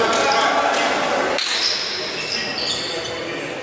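Echoing voices of players and onlookers in a sports hall during an indoor futsal match, with a ball bouncing on the hard court floor. The sound drops suddenly just under one and a half seconds in.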